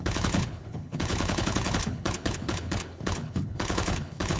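Rapid bursts of machine-gun fire, dense overlapping shots with short breaks about half a second and two seconds in.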